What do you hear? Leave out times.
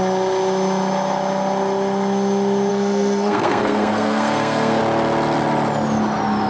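Dodge Ram's Cummins turbo-diesel at full throttle on a chassis dyno: a steady engine drone under a turbo whistle that slowly climbs in pitch.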